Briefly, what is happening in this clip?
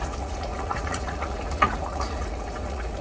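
Pot of pork rib stew simmering on a gas stove while chunks of zucchini are tipped in and stirred with a wooden spoon: a steady liquid bubbling with scattered knocks of spoon and vegetables against the pot.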